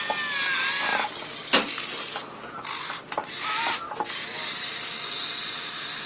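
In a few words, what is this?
RC excavator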